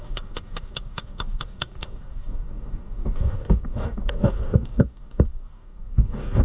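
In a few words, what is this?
paintball gun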